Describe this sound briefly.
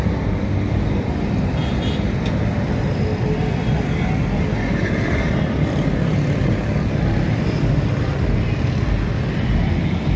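Steady rumble of road traffic on a busy street.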